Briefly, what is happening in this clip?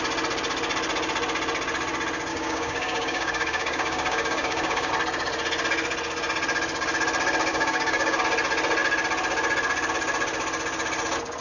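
PS Wood scroll saw running at 1140 RPM, its number 5 Super Sharp blade cutting through a pine block with a steady chatter.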